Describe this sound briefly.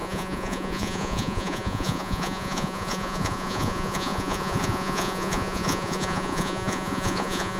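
Apheresis machine running.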